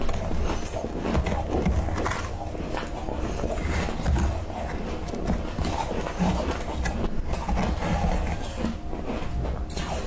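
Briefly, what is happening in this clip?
Loud, dense crunching and crackling of fluffy freezer frost being bitten and chewed, mixed with the crumbly frost breaking apart in the fingers.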